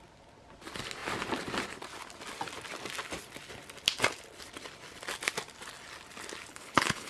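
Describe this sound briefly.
Crumpled newspaper and bubble-wrap packing crinkling and rustling as hands dig through a box, in several long bouts. Between the bouts come scattered sharp clicks and clinks of hard plastic Transformers toys being handled.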